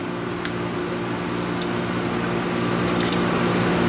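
Steady low machine hum with several pitched tones, with a couple of faint clicks about half a second in and about three seconds in.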